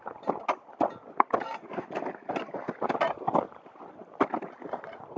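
Hikers' footsteps crunching on glacier ice and snow: a quick, uneven run of sharp crunching steps, a few each second.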